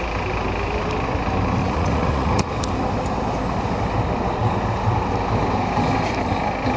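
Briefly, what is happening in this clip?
Sheffield Supertram tram pulling away from a stop.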